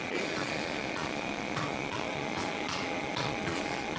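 A string of light, sharp clicks at uneven spacing, about three a second, over a steady background hum.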